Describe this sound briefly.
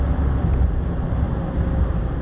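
Ford Ranger 3.0 turbo diesel pickup cruising: a steady low engine drone and road rumble heard inside the cab.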